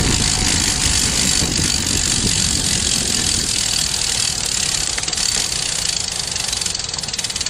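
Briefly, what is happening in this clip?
Bicycle rolling at about 15 mph.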